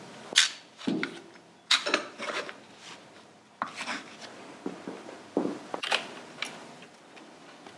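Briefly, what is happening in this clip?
Steel and friction clutch plates from a Harley Sportster's clutch clinking and clicking against each other and the clutch hub as they are pried off and handled.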